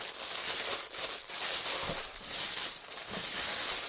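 Gucci shoe packaging crinkling and rustling as it is handled, loud and continuous with uneven swells.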